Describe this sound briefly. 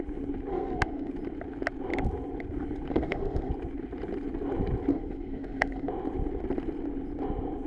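Norco Range 7.1 full-suspension mountain bike riding fast over rough dirt singletrack: steady tyre and trail rumble with frequent sharp clicks and knocks as the bike rattles over bumps.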